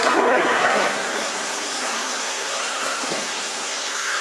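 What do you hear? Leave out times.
Heavy rain pouring steadily during a thunderstorm.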